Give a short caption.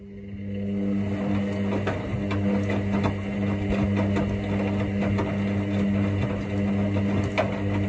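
Hoover DynamicNext front-loading washing machine turning its drum during a cotton 40 °C main wash.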